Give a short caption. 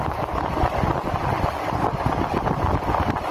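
Steady, loud wind noise buffeting the microphone of a handlebar-mounted phone on a bicycle moving at speed along an asphalt road.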